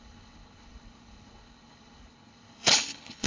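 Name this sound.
air rifle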